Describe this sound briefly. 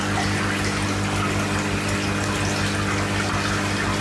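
Aquarium water circulation: a steady trickle and splash of water with a few faint drips, over a constant low pump hum.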